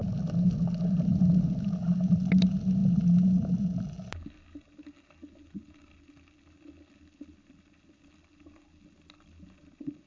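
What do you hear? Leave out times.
Muffled underwater gurgling and bubbling of water around a diver, in two long stretches with quieter gaps between, broken by a few sharp knocks.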